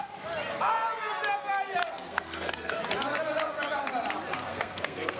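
Onlookers' voices calling out and talking over one another, with many short sharp clicks from about one and a half seconds in.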